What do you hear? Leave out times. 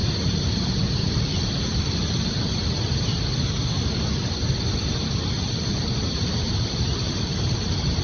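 Steady wind rumbling on the microphone.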